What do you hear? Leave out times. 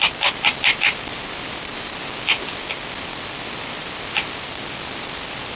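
Short, quick scratches of a graphite pencil on paper as strokes are hatched in.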